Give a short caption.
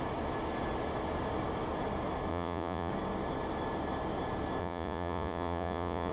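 Diesel locomotive standing with its engine idling close by: a loud, steady engine noise with a constant high whine over it.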